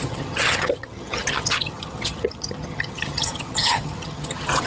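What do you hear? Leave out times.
A German Shepherd–Kelpie cross dog chewing raw turkey, with irregular bites and sharp crunches.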